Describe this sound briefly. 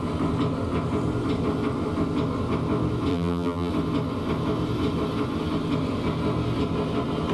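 Steady, dense industrial noise drone from a rack of chained effects pedals: many held tones layered over a low hum, changing little throughout.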